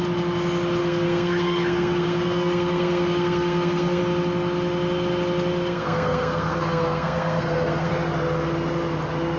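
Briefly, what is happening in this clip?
Engine of heavy lifting machinery running steadily at one speed.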